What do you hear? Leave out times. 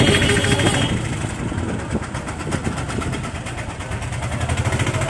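A small passenger three-wheeler's engine running with a fast, even putter, heard from on board as it rides along the road.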